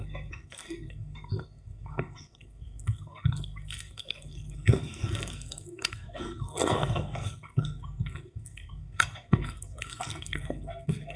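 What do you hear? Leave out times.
Chewing and wet mouth sounds of someone eating rice with her hand, with soft squishes of fingers mixing rice on a plate and a few louder smacks.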